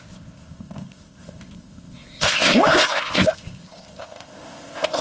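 A channel catfish splashing into the water as it is released, one loud splash about a second long near the middle, with a few faint clicks before and after.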